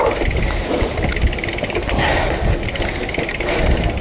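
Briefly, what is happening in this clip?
BMX bike rolling down a rough rocky dirt slope: tyres crunching over the stones and the frame rattling with the bumps, over a low rumble.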